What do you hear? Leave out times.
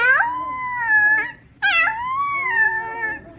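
Small puppy howling.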